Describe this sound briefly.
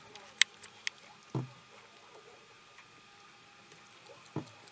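Cat eating from a metal bowl: quiet sounds of eating.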